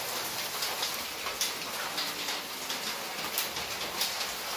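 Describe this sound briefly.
Steady rain falling, with many drops pattering close to the microphone.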